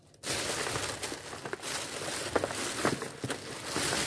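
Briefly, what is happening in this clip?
Plastic shopping bag and cellophane snack wrappers crinkling and rustling as snacks are taken out, with a few sharp knocks of cardboard snack boxes being handled.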